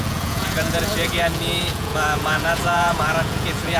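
A man speaking, mostly in Marathi, over a steady low background rumble.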